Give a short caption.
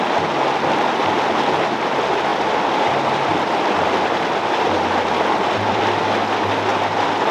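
Mountain creek rushing over rocks and small drops: a steady, even whitewater rush.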